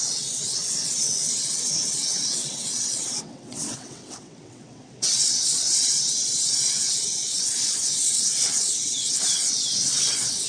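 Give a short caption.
Aerosol can of Plasti Dip spraying with a steady hiss as a light first coat goes on.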